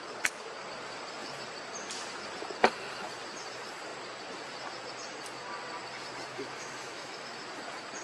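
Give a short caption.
Outdoor forest ambience.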